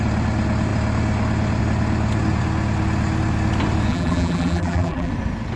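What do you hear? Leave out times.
DAF LF45 refuse truck running its bin-lift hydraulics: the engine drones steadily at raised revs under the hydraulic load in three long spells, dropping briefly between them.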